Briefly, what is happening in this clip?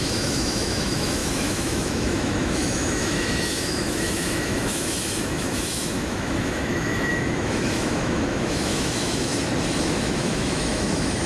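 CSX freight train's cars rolling past, a steady loud rumble with steel wheels squealing on the rail off and on in high thin tones.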